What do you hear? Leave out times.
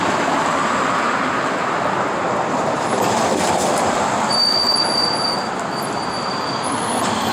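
Steady city street traffic noise.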